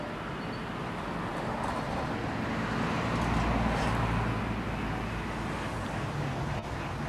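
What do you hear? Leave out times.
Road traffic passing.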